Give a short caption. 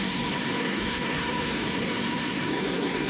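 DeWalt corded jigsaw running steadily as its blade cuts through a wooden panel.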